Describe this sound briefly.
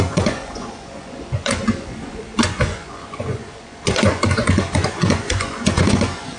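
Typing on a computer keyboard in short bursts of keystrokes with pauses between them.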